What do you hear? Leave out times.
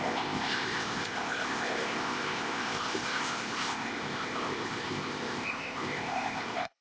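Steady din of fire apparatus engines running at a building fire.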